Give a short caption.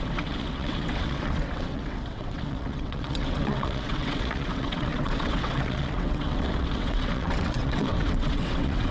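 Wind rushing over an action camera's microphone as it moves along a dirt trail, with a steady low rumble. A few sharp clicks and ticks come through.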